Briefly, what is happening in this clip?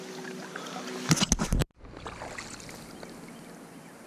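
Creek water running steadily around a wading angler.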